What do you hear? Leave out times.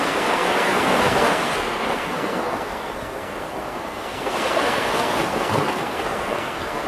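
Sea waves breaking and washing up onto a sandy beach.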